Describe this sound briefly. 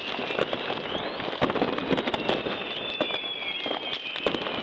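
Many fireworks going off at once: a constant crackle of firecrackers with dozens of sharp bangs, and high whistles falling in pitch, several overlapping.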